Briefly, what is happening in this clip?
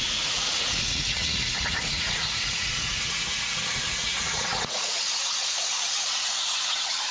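Plasma torch on a CNC table cutting aluminum diamond-plate: a loud hiss with rumble and crackle.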